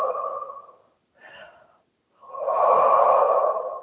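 A woman breathing audibly while holding a stretch: a short breath at the start, a faint one after it, then a long, steady breath lasting nearly two seconds in the second half.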